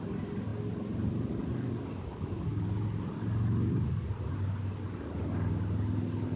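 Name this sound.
engine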